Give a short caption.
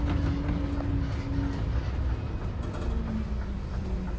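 Scania K280CB bus with a Scania DC09 five-cylinder diesel, heard from on board while driving.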